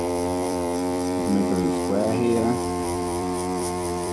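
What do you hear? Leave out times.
An old coil tattoo machine buzzes steadily while running. It is set to a longer stroke and higher power for packing solid black ink.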